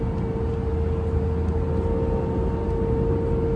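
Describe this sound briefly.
Airliner cabin in flight: the steady drone of engines and rushing air.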